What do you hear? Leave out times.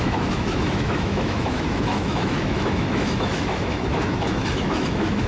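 Goods train passing close by at speed.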